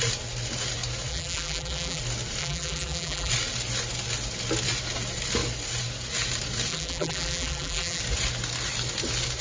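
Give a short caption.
Egg fried rice being stir-fried in a nonstick pan.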